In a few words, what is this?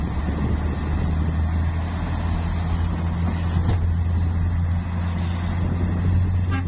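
bulldozer engine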